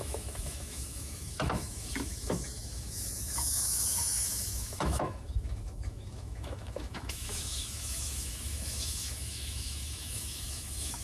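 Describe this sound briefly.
Aerosol can of Super Clean degreaser spraying in long hisses.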